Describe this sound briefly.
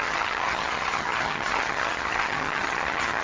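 Audience applauding: dense, steady clapping from a seated crowd.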